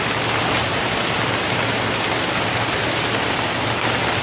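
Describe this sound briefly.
Steady hiss of rain, with scattered sharp drop ticks.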